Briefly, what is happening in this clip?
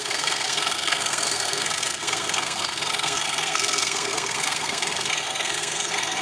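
Scroll saw running, its reciprocating blade cutting a curved line through a thin wood panel.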